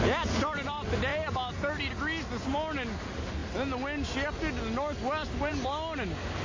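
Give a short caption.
Freight train cars rolling past close by: a steady, loud rumble and roar of steel wheels on the rails.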